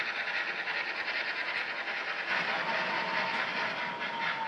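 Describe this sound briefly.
OO gauge model steam locomotives with sound decoders.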